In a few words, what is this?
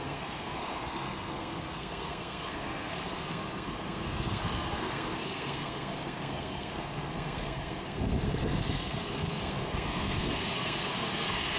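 jet engine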